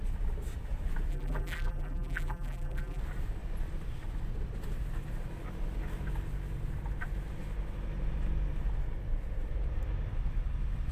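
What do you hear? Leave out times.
Ford Ranger FX4 Max pickup's diesel engine running steadily as it drives a rough dirt track, with tyre and road noise and a few short knocks and rattles from bumps.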